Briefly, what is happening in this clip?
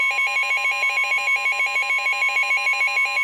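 A S.A.M.E. weather alert radio sounds a flood-warning alert.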